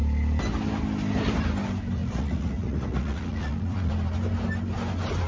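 Can-Am side-by-side's engine idling steadily, then abruptly, less than half a second in, the machine under way: its engine running beneath the noisy rumble and rattle of the ride over a rocky dirt trail.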